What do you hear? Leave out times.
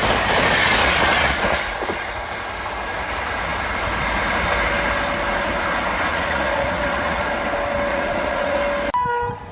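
Indian Railways WAP-7 electric locomotive's air horn sounding as an express approaches.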